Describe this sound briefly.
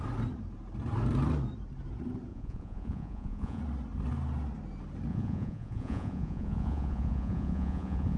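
Engine of a tube-chassis rock crawler buggy running and revving in repeated surges as it climbs rock ledges.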